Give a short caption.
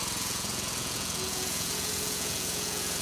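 Small single-cylinder petrol engine running steadily at constant speed, driving a stainless screw extruder through a V-belt as it pushes out dough logs.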